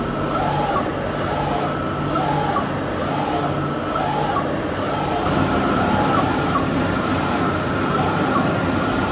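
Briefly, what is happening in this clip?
Small UV flatbed printer printing onto a headphone earcup.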